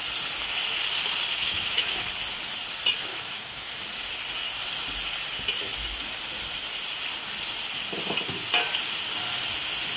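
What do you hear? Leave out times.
Garlic frying in hot oil in a steel wok: a loud, crackling sizzle.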